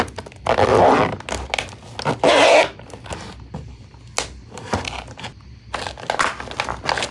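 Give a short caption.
A Barbie doll's vinyl zip pouch and clear plastic tray being handled and torn open.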